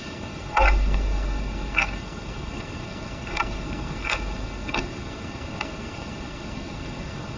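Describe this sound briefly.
Light rain falling on a bird bath and the camera.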